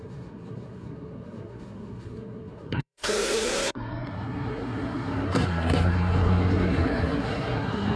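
A short burst of TV-static hiss with a steady beep, about three seconds in, after a brief dropout. Before it there is faint outdoor noise. After it a car moves slowly along a street, its low engine hum rising for a few seconds, with two sharp cracks.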